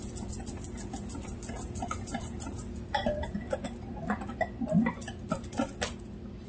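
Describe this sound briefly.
Wire whisk beating a runny egg-and-butter batter in a glass mixing bowl.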